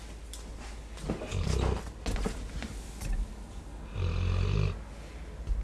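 American Staffordshire Terrier/pit bull snoring in its sleep: a low snore about one and a half seconds in and a longer one just past four seconds, with a few sharp clicks in between.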